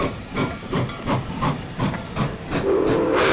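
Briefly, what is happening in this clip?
Nickel Plate Road 765, a 2-8-4 Berkshire steam locomotive, sounding its chime whistle as it pulls away: two long blasts, a short one and another long one, the pattern of a grade-crossing signal. Each blast is several notes together, with a hiss of steam. Between the blasts come the locomotive's exhaust chuffs, quickening as the train gathers speed.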